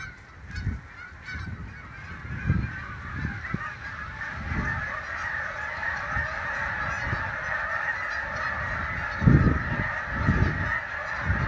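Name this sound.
geese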